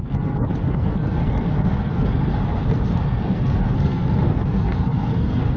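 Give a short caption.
Steady wind rush on a bicycle-mounted camera's microphone while riding, with the noise of passing cars swelling and fading several times.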